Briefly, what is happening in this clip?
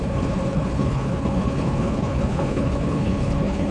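Volvo B7TL double-decker bus under way, heard from inside on the upper deck: a steady low rumble of engine and road with a high whine over it, the "hoover" whine typical of the B7TL, creeping slowly up in pitch.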